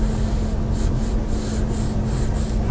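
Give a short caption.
Pencil sketching on a pad of drawing paper: faint, short scratching strokes, one after another.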